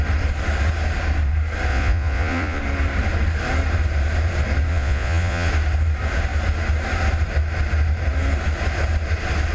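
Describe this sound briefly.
Polaris race snowmobile's engine running hard at steady high revs while the sled travels at speed, with a constant low rumble of wind buffeting the helmet-mounted microphone.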